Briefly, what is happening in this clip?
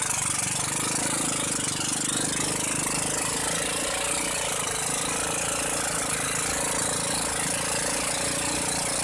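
A boat's outboard engine running steadily and loud, close by, as the boat travels upriver.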